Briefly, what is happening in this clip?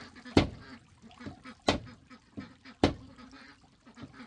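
Machete blade chopping into a green bamboo pole laid on a wooden block.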